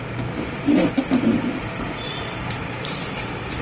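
Plastic PVC cards being handled and slid across the printer's plastic top, with a few light clicks and a short cluster of handling noise about a second in, over a faint steady low hum.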